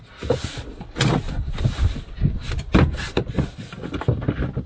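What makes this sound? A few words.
battery cover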